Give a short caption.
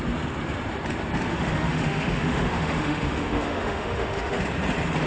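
Passenger train of Trenitalia coaches rolling slowly past along the platform, with steady wheel and rail noise.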